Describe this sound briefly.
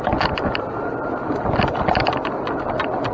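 Mountain bike being ridden on a dirt trail: steady tyre and wind noise.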